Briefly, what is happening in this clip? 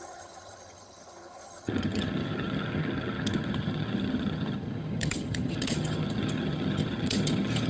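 Small flush cutters snipping support struts off a resin 3D print, each cut a sharp snap.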